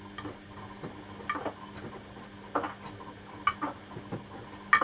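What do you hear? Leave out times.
Two Beko front-loading washing machines tumbling laundry on a delicate wash: a steady motor hum with irregular clinks and knocks as the load turns and drops in the drums.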